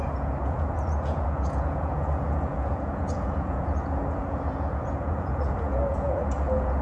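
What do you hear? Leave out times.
Common iora singing.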